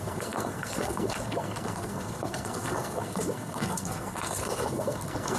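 Small harbour waves lapping, with many short, irregular splashes and plops over a steady wash of water.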